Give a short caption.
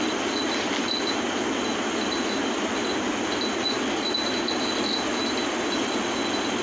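Steady insect drone in several high, unchanging tones over a low steady hiss.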